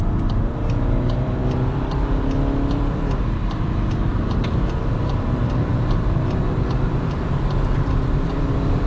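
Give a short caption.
In-cabin sound of a Volkswagen Golf 8's 2.0 TDI four-cylinder diesel under hard acceleration from about 64 to 136 km/h. The engine note rises in repeated climbs through the gears over heavy road and tyre rumble.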